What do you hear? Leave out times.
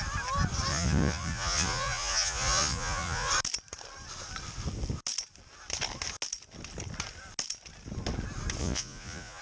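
A flock of geese honking.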